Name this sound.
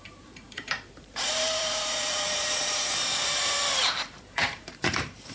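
electric screwdriver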